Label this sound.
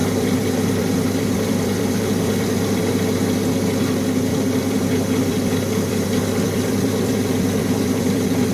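finishing machine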